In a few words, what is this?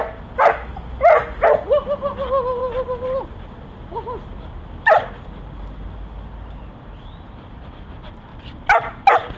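dog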